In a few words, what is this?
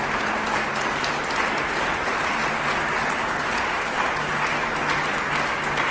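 applause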